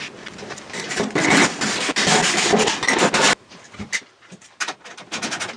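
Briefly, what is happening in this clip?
Metal parts of a MIG welder being handled and fitted together.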